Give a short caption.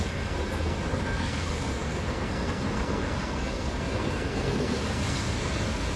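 Freight cars of a long CN mixed freight train rolling past at track level: a steady, loud rumble of steel wheels running on the rails.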